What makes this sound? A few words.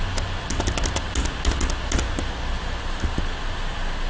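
computer keyboard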